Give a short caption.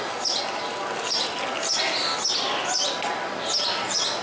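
Birds calling over and over.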